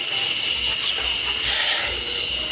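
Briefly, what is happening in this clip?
A chirping insect.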